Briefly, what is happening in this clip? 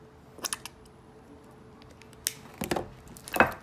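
Tabletop handling sounds of glass pie dishes and small paint bottles.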